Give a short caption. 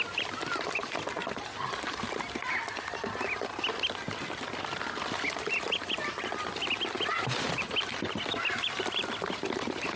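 A brood of ducklings peeping in runs of short high chirps while they peck feed from a plastic basin, their bills tapping on the plastic in many small clicks.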